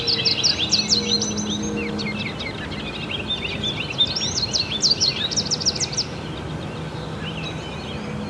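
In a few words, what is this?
songbird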